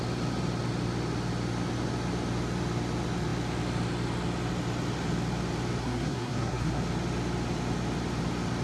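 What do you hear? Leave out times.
Cessna 182's piston engine and propeller droning steadily in flight, heard from inside the cabin.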